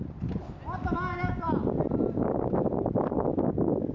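A person's high-pitched shouted call, about a second long, from about a second in, over a steady rumble crackling with many small clicks.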